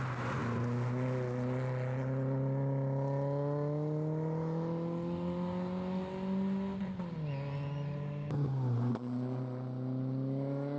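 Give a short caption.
Racing car's engine being driven hard through a slalom course, its revs climbing and falling.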